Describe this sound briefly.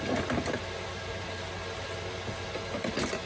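Screwdrivers clicking and clattering against each other and a plastic tool box as a hand rummages through them.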